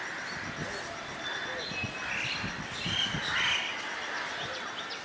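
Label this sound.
outdoor ambience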